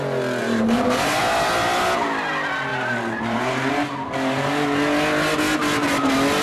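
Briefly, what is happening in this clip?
A car engine revving hard and unevenly, its pitch rising and falling several times, while the tyres skid and squeal as the car drifts sideways.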